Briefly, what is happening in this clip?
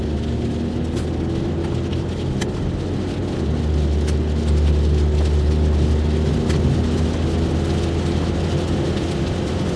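Road noise inside a moving car's cabin on a wet road.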